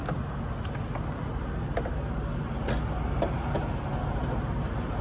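A few sharp clicks and knocks of a semi truck's metal hood latch being worked by hand, over a steady low rumble.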